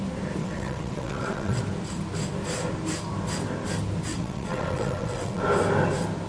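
Edwin Jagger double-edge safety razor with a Wilkinson Sword blade scraping stubble on the scalp in short, faint touch-up strokes, about three a second, starting about one and a half seconds in.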